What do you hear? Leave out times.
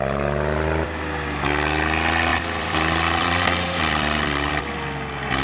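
Swaraj 960 FE tractor's 60 hp diesel engine revving hard under load, its pitch rising and falling again and again as the tractor is thrown around and reared up onto its rear wheels.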